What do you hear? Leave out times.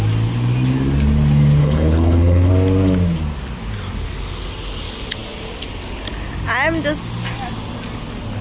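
Car engine pulling away.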